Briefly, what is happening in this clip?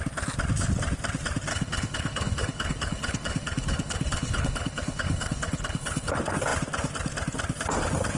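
Engine running loud, its pitch rising and falling with the throttle.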